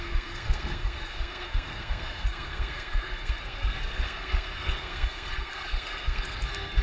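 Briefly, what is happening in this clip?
Mountain bike ridden fast over rough trail: a steady rumble of tyres and wind with frequent knocks and rattles from the bike over bumps.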